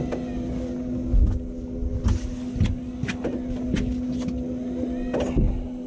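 Electric fishing reel's motor running with a steady hum, winding in line, with a few sharp knocks and taps from gear being handled on the boat.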